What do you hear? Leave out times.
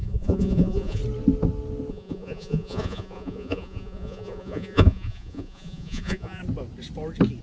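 A bass being fought beside a fibreglass bass boat: low thumps and water noise as the fish jumps and thrashes.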